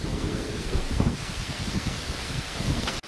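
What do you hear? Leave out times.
Wind buffeting the camera microphone outdoors in gusts.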